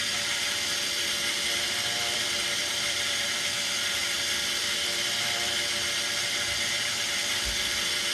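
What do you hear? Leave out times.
Tsugami M08SY CNC lathe machining a brass part with a live turret tool: a steady pitched spindle whine over a constant machine hum.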